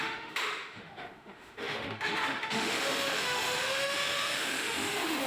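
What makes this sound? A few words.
electric drill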